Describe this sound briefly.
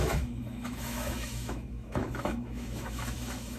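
Small cardboard box and packaging being handled: scattered light taps and clicks.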